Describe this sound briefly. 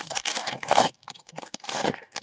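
Foil wrapper of a Topps Chrome baseball card pack being torn open and crinkled by hand.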